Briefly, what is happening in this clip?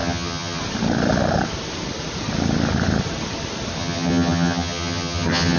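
Domestic cat purring close to the microphone.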